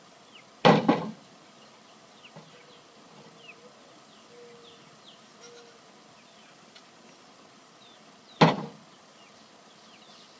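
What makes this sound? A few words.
animals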